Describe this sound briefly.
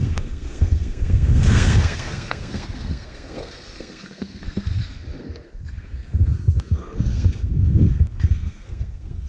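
Skis scraping and swishing over packed snow in a series of turns, each turn a loud hissing swoosh, under heavy wind buffeting on the camera microphone.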